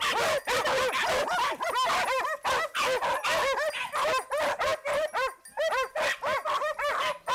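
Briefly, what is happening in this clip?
Hunting dogs barking at wild boar through a fence.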